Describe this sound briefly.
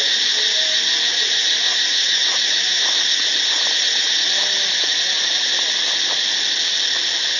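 Steady, high-pitched chorus of forest insects, shrill and unbroken, with faint short chirps from other animals scattered through it.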